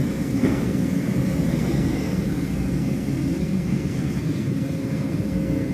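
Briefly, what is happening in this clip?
Automatic tunnel car wash running: spinning blue cloth wrap brushes, water spray and the wash machinery make a steady low rumble, with a constant hum from a motor.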